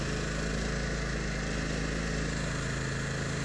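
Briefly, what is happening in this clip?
Toro GrandStand MultiForce stand-on mower's engine running steadily while the machine pushes snow with its front plow blade.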